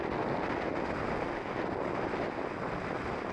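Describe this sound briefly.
Wind buffeting the microphone of a Contour Roam action camera mounted on a moving bicycle: a steady rushing noise that swells and eases.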